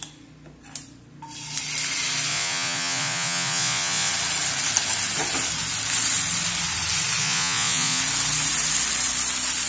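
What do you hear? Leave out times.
A few light clicks.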